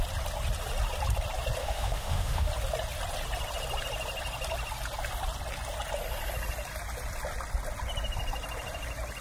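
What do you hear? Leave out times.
Steady outdoor rushing noise, with wind rumbling unevenly on the microphone.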